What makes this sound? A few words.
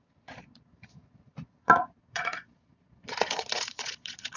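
card pack wrapper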